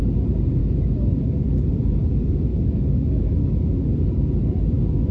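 Steady low rumble of jet engines and airflow heard inside the cabin of an Airbus A320neo climbing out shortly after take-off.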